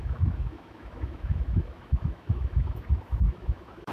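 A string of soft, irregular low thumps and rumbles, about a dozen over a few seconds, with no clear rhythm.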